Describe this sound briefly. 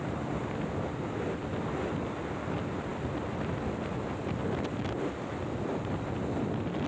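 Motorcycle riding at speed: engine running steadily under heavy wind noise on the microphone.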